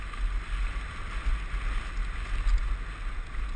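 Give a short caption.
Mountain bike riding fast down a dirt forest singletrack: a steady deep wind rumble on the camera microphone over the hiss of tyres on dirt and gravel, with an occasional sharp click or rattle from the bike.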